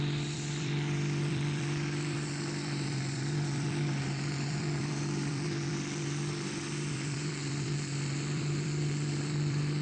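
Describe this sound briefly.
Ford pulling tractor's engine at high revs, hauling a weight-transfer sled down the pulling track.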